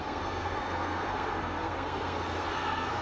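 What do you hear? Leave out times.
Airliner engines running loud and steady.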